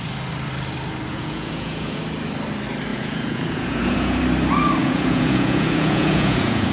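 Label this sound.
go-kart engine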